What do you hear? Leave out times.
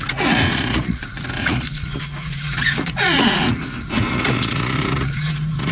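Nylon handline being hauled in hand over hand against a strongly pulling fish, with short swishing and rasping sounds from the line.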